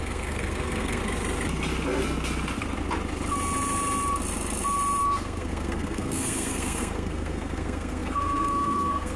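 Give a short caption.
Manitou telehandler's diesel engine running steadily as the machine manoeuvres.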